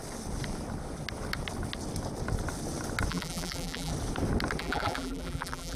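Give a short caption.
Orbea Alma hardtail mountain bike rolling along a trail, with wind rushing over the action camera's microphone and a steady low rumble. Scattered sharp clicks and rattles from the bike come over bumps.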